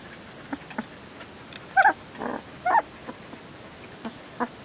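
Very young puppy whimpering: two short, high, squeaky cries, about two seconds in and again a second later, with a breathy sound between them and a few faint squeaks around them.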